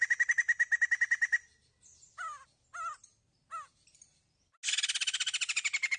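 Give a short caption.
White-crested laughingthrush calling loudly in bouts. Each bout opens with a falling note and runs into a fast, rattling pulsed note held at one pitch.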